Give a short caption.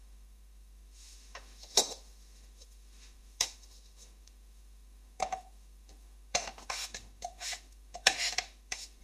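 A metal spoon clinking and scraping against glass bowls as a herb marinade is spooned onto raw chicken drumsticks and stirred through them. The clinks come in irregular runs.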